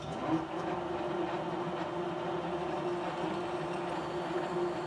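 Metal lathe switched on: the motor and four-jaw chuck start at once and run at a steady speed, a steady hum with one clear tone.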